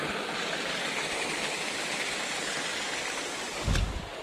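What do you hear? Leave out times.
Steady rush of a creek flowing over rocks, with scattered knocks and scuffs from a hiker's hands and feet on the rocks.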